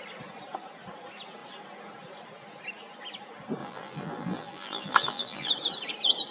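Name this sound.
songbird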